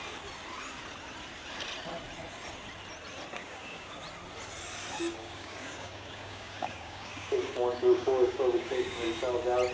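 Electric RC truggies running on a dirt track: a steady mix of tyre and drivetrain noise with faint rising and falling motor whines. A voice starts speaking about three-quarters of the way through.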